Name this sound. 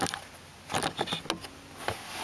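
ratchet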